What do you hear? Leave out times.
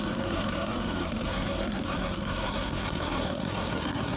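David Bradley 360 gear-drive two-stroke chainsaw engine running steadily.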